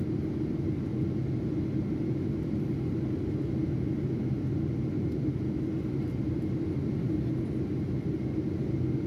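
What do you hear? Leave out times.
Steady low rumble of a jet airliner in flight, heard from inside the cabin: engine and airflow noise with no change in pitch or loudness.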